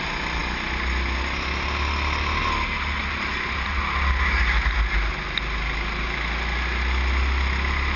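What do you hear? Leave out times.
Go-kart engine running hard, its pitch rising and falling through the bends, heard from a camera mounted on the kart, with a heavy low rumble that swells and fades.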